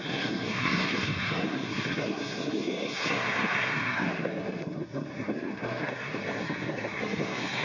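Twin-turboprop ATR 72-600 airliner taxiing, its Pratt & Whitney PW127 engines and propellers giving a steady loud whine over a rushing roar.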